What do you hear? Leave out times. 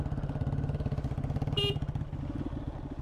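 Hero Xpulse 200 4V's single-cylinder engine running steadily at low revs as the bike rolls slowly, an even rapid thrum.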